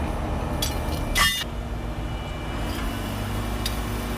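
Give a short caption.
Diesel engines of heavy tow trucks running steadily, with a few sharp metallic clanks.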